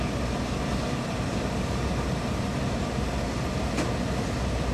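Steady low mechanical hum of a tailoring workroom, with a single sharp click about three and a half seconds in as the steam iron is handled on the suit front.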